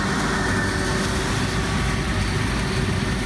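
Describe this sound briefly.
Cappellotto Caprecy vacuum truck running steadily, its engine and vacuum system giving a constant low drone with a steady high tone over it.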